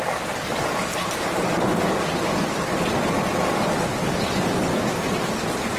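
Steady rain with a low rumble of thunder that swells about one and a half seconds in and slowly fades.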